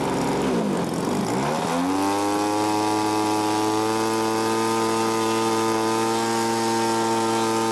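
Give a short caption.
Engine of a quarter-scale radio-controlled Extra 300S model aircraft running on the ground.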